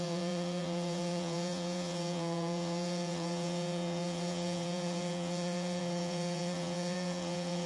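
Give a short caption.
Two-stroke petrol chainsaw running at a lower, steady speed.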